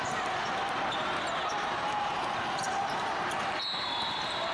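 Basketball game in a big echoing hall: balls bouncing on a hardwood court and a steady din of many voices. A high sneaker squeak comes in about three and a half seconds in.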